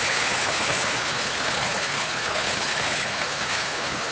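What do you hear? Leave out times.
Steady rushing noise from a burning house fire.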